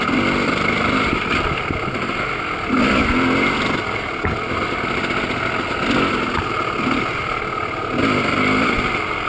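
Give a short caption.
Dirt bike engine picked up by a GoPro in its case on the rider's chest, the throttle opening and closing in short bursts at low trail speed. Frequent knocks and clatter come from the bike over rough ground and brush.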